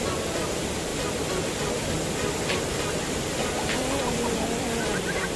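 Small waterfall pouring into a rocky pool: a steady rush of falling water, with a couple of brief splashes in the middle.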